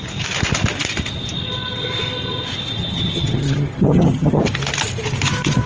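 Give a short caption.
Domestic pigeons cooing, with scattered sharp clicks and clatters.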